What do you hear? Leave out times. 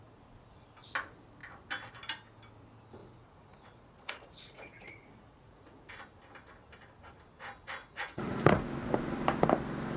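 Irregular metal clicks and clunks from the parts of a restored Suffolk Super Punch cylinder lawnmower being handled and worked.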